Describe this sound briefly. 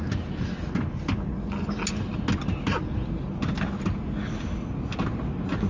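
Inside a car.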